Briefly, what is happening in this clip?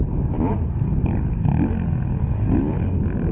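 Motocross bike engine racing on a dirt track, close to the microphone, its pitch rising and falling over and over as the rider opens and closes the throttle and shifts gears.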